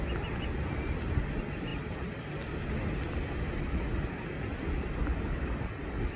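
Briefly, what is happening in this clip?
Wind rumbling on the microphone, with Canada goose goslings peeping faintly again and again.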